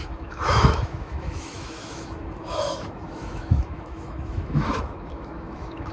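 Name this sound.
gasping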